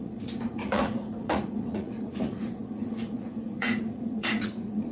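A spoon clicking against a mixing bowl while flour is worked into shredded-potato pancake batter: a handful of sharp clinks, the loudest about a second in, over a steady low hum.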